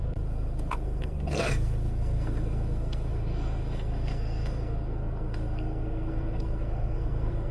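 Car engine idling steadily, heard from inside the cabin. A sharp click comes about half a second in, and a brief rustle follows just after.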